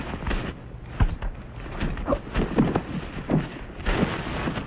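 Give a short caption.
A run of irregular knocks and thuds.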